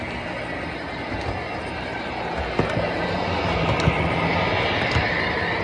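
MTH model Amtrak Turbo Train running on model track and passing close by, its wheels and motors rumbling louder as it approaches. There are occasional sharp clicks, and a whine grows louder in the second half.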